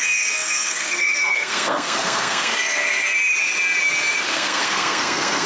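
Hand tool scraping or grinding the edge of a small metal exhaust pie-cut segment: a steady hiss with a high squeal that comes and goes, briefly broken about two seconds in.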